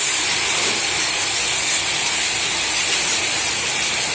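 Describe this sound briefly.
Belt-driven lathes spinning aluminium cooking pots: a steady, loud machine din with a strong high hiss.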